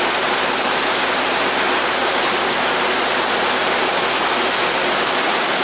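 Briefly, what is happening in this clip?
Waterfall rushing steadily: an even hiss of falling water that does not change.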